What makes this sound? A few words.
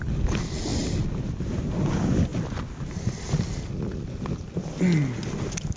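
wind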